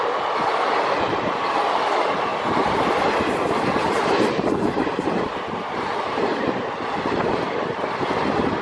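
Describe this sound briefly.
Express train's passenger coaches passing close at speed.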